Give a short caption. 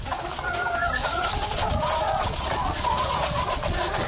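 A house of caged ready-to-lay hens clucking, with many short, overlapping calls and a few light knocks among them.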